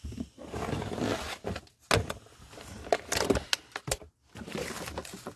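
Loose parts and odds and ends rustling and knocking together as they are rummaged through inside a car, with a handful of sharp clunks among the rustling.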